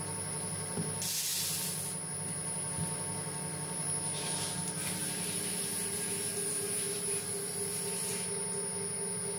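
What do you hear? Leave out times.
SPU 40 screw oil press running steadily on sunflower seeds, its 2.2 kW electric motor and gear drive turning the press screw with a steady hum and a high whine. The press is in its first stage, running without the nozzle fitted.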